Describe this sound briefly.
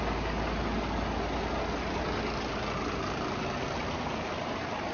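Ford 1848T tractor unit's diesel engine idling steadily.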